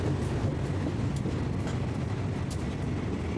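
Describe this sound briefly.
Diesel-electric locomotive passing close by with its hauled passenger coaches: a steady low engine drone, with the wheels clicking over the rail joints as the coaches roll past.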